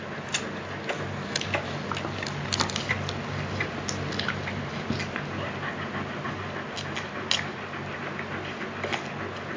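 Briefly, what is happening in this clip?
Newborn husky puppy suckling at its mother's teat: irregular small wet clicks and smacks, over a steady low hum.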